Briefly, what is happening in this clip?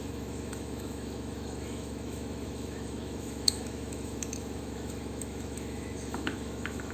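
Small parts of a diecast toy car being handled with a small metal tool.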